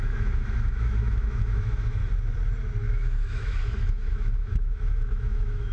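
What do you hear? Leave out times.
Lowered Mk3 VW Golf driving: heavy wind rumble, which the owner puts down to the roof racks, over tyre roar and the engine note rising and falling with speed.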